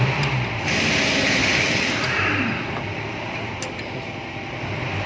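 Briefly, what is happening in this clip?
A few light metal clicks as a threaded caliper piston press is turned by hand against the Mitsubishi Xpander's brake caliper, pushing the piston back in: it goes in freely, so the piston is not seized. Steady workshop background noise runs under it.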